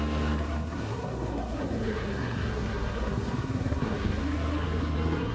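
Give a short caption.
Yamaha Grizzly 700 ATV's single-cylinder engine running on the trail, its pitch easing up and down with the throttle.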